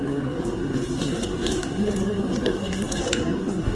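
Water poured from a plastic measuring jug into a glass jar of olive dressing: a faint, steady pour with a few small ticks, over a low background hum.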